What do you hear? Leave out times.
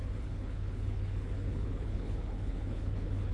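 Steady low rumble with an even hiss over it: the background noise of a large hall, with no distinct event.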